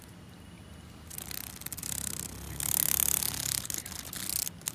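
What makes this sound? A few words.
cicada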